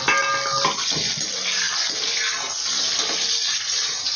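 Chopped onion sizzling in hot oil in a kadhai: a loud, steady frying hiss.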